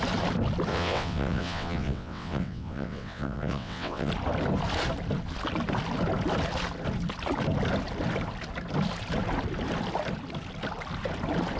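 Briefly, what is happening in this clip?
Double-bladed kayak paddle dipping and pulling through seawater, splashing with each stroke, over water lapping against the plastic hull and wind rumbling on the microphone.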